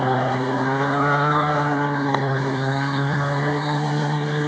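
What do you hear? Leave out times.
Snowcat engine running steadily while the machine is under way.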